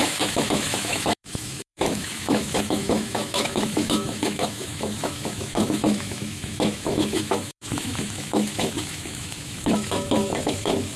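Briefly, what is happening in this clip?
Shallots, garlic and minced chicken sizzling in a hot wok, with a spatula stirring and clicking sharply against the pan. The sizzle breaks off abruptly several times.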